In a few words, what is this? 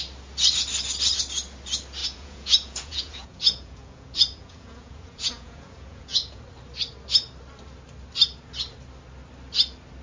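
swallows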